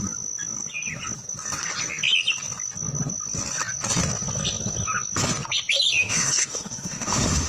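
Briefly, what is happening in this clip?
Red-whiskered bulbuls chirping as they bathe, with short splashes and wing-flutters in shallow water.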